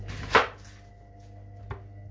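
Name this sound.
knife chopping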